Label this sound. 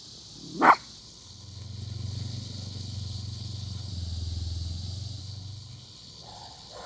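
dog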